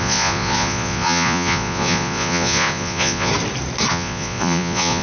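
Spatula stirring and scraping through fish curry with eggplant and okra in a wok, making about a dozen irregular clicks and scrapes against the pan over a faint sizzle from the simmering sauce.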